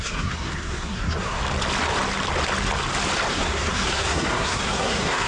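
Small motorboat's engine running steadily, with a rush of water and wind that grows louder about one and a half seconds in.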